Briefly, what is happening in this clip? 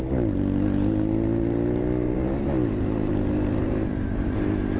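2019 Thumpstar 140cc pit bike's single-cylinder four-stroke engine running under way.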